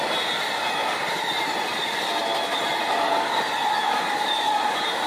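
Amtrak passenger train passing close by: the trailing locomotive and then the passenger cars roll over the rails with a loud, steady wheel-on-rail noise and a thin high wheel squeal ringing over it.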